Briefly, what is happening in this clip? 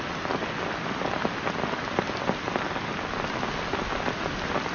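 Heavy rain falling steadily, a dense unbroken hiss of drops.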